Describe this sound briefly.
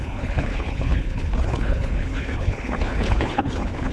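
Riding a Specialized Stumpjumper mountain bike down a dirt trail: wind rushes over the microphone and the tyres roll on dirt. The bike rattles throughout, with frequent sharp knocks and clacks from the frame and chain over rough ground.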